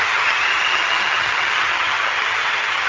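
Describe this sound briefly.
Theatre audience applauding steadily.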